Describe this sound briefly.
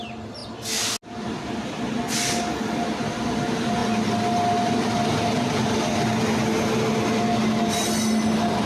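WAG-9 electric locomotive and its ICF coaches rolling into the platform. A dense rumble of wheels on rail carries a steady whine, growing louder as the train draws alongside.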